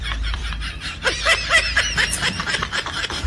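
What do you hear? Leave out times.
High-pitched giggling laughter in quick, repeated bursts, over a steady low rumble.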